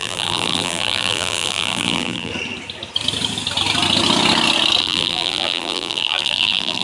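Street noise of vehicle engines running, with people talking in the background.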